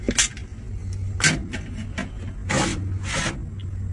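Hot-swap drive caddies being worked in a metal server chassis: two sharp latch clicks, then two longer sliding scrapes as a caddy is drawn along its bay, over a steady low hum.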